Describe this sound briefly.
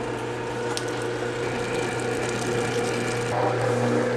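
Restaurant kitchen work.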